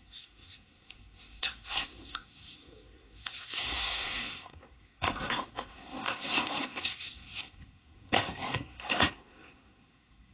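Foam packaging insert handled and pulled about in a cardboard box: scattered rustles and scrapes, with a longer scraping hiss about three seconds in and two sharp clicks near the end.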